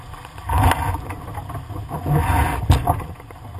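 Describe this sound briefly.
Laser Vago sailing dinghy's hull slicing through choppy water, with water rushing and splashing along the hull and a low rumble of wind on the microphone.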